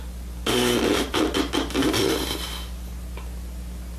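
A man breathing out heavily and making wordless thinking sounds under his breath while trying to remember something, with a few sharp mouth clicks. A steady low electrical hum runs underneath.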